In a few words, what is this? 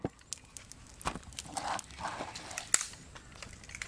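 knocks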